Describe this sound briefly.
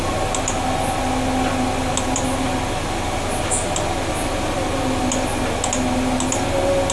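Computer mouse clicking at irregular intervals, a dozen or so sharp clicks, over a steady low background hum.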